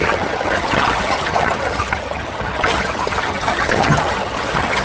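Hikers' boots splashing through shallow water over rocks, with uneven footsteps about once a second.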